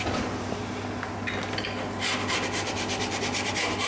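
A metal pizza peel scraping in a fast run of short strokes, about eight a second, as it is jerked back and forth to slide a pizza off into an oven. The scraping starts about two seconds in.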